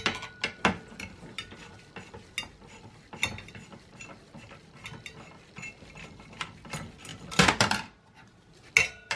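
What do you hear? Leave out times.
A long Phillips screwdriver working at screws inside a Dell Precision T5500 workstation's metal case, giving a run of small metallic clicks and scrapes.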